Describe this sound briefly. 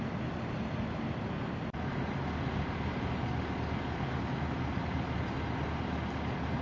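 Fire trucks' engines running at idle with street traffic noise, a steady low rumble with no siren or horn, broken by a few abrupt cuts between shots.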